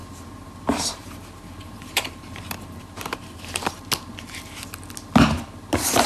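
Folding multitool handled: a sharp metal click as the blade snaps shut, then scattered small clicks and knocks. There is a louder thump about five seconds in, and a cardboard box rustles near the end.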